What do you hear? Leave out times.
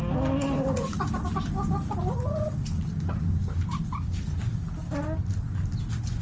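Several chickens clucking and calling.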